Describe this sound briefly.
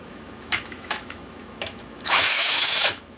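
Power drill-driver backing out screws that hold a PlayStation 3's power supply.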